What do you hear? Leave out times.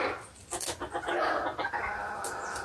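Chickens clucking in short, scattered calls.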